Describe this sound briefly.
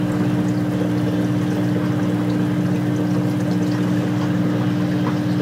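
Aquarium filter running: water pouring and trickling steadily into the goldfish tank, over a steady low hum.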